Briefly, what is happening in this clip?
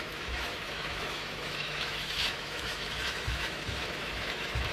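Tuna, garlic, green onion and kimchi sizzling steadily in oil in a nonstick frying pan, stirred with a silicone spatula.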